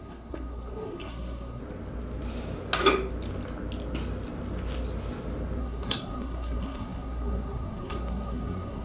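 Drinking through a straw from a paper fast-food cup: soft sipping and swallowing with small mouth clicks, one sharper click about three seconds in, over a steady low hum.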